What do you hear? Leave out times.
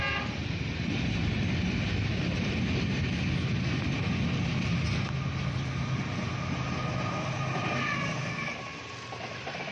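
GEU-40 diesel-electric locomotive passing at high speed.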